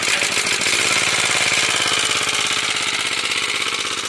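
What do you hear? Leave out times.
Small engine of a portable water pump set being rope-started.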